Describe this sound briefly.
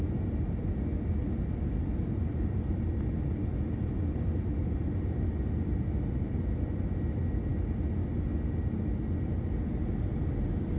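Airbus A321-200 cabin noise on the landing approach: a steady low rumble of the jet engines and airflow, heard from inside the cabin, with a faint steady high tone above it.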